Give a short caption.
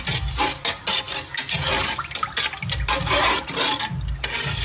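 Hand squeezing and churning a brown sauce mixture in a metal pot.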